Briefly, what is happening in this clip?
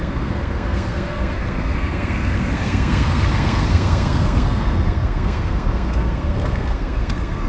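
Street traffic over a steady low rumble; a vehicle passes on the slushy road.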